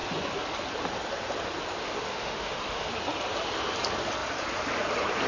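Creek water flowing steadily: a faint, even rushing hiss.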